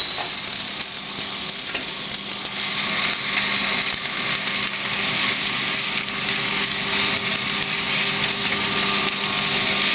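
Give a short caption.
Freshly roasted coffee beans rattling and hissing in a coffee roaster's cooling tray as its rotating stirring arms sweep them round, a dense patter of small clicks over a steady motor hum.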